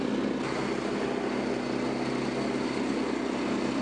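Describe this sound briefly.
Lawn tractor's small engine running steadily, a continuous drone that holds its pitch.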